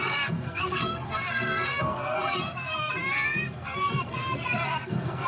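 High-pitched children's voices shouting Awa Odori dance calls in short, quick repeated bursts, each call bending up and down in pitch, over the murmur of a large crowd.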